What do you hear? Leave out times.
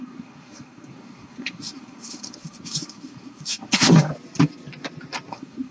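Handling noise from a video camera being repositioned: scattered faint clicks and rustles.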